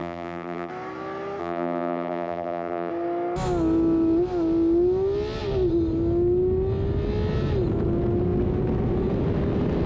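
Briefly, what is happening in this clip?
A naturally aspirated 4.0-litre flat-six (Porsche 992 GT3) and a naturally aspirated 6.2-litre V8 (Corvette C8 Stingray) accelerating flat out from a standing start in a drag race. The engines rev.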